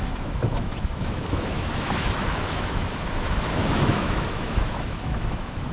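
Wind buffeting the microphone over rushing sea water and waves, a steady noise that swells a little a couple of times.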